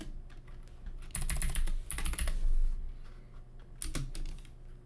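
Typing on a computer keyboard: a quick run of keystrokes in the middle, then a short burst of a few more about four seconds in.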